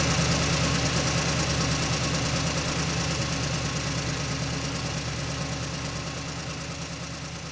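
Heavy tanker truck's diesel engine running steadily, slowly fading out.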